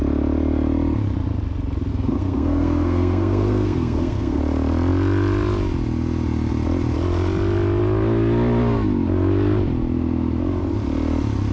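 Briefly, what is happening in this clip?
Suzuki DR-Z400S dual-sport motorcycle's single-cylinder four-stroke engine running under way, its pitch rising and falling repeatedly as the rider rolls on and off the throttle.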